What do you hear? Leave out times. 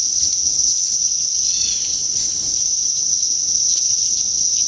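Steady, unbroken high-pitched chorus of insects trilling.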